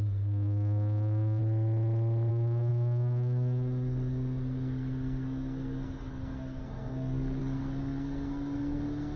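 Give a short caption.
In-car sound of a Mazda MX-5's 1.6-litre four-cylinder engine run hard on track, held at high revs with the pitch slowly climbing.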